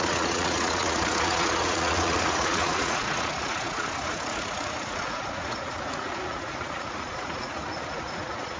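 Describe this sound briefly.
Coleman BT200X mini bike's small single-cylinder engine running during a ride.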